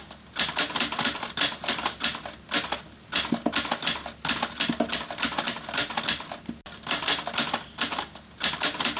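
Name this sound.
typing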